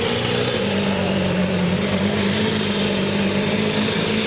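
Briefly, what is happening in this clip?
Ford Super Duty pickup's diesel engine held at full throttle, pulling a weight-transfer sled and blowing black smoke.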